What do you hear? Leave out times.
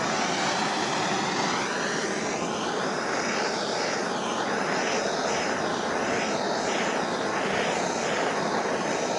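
Handheld propane torch burning with a steady rushing hiss as its flame plays over a wooden board.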